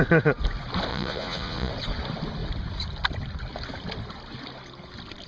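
Water sloshing and splashing at a boat's side around a huge hooked Goliath grouper at the surface, with wind on the microphone. A brief voice sounds at the very start, and there is one sharp knock about two and a half seconds in.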